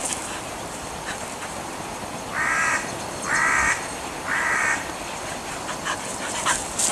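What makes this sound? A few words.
crow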